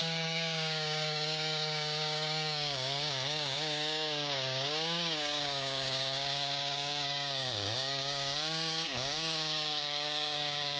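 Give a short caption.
Stihl two-stroke chainsaw cutting into a felled mahogany log, running at high revs under load. Its engine speed drops and climbs back several times as the cut is eased off and re-entered.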